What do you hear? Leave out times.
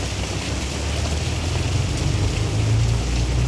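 Steady heavy rain falling on a wet paved road and pavement, an even hiss.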